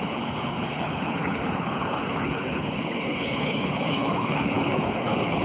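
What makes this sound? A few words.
ambient noise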